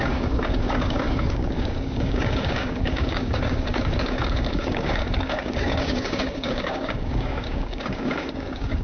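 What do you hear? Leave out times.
Mountain bike riding along a dirt trail: wind buffeting the camera microphone over the tyres' rolling noise, with frequent clicks and rattles as the bike goes over bumps.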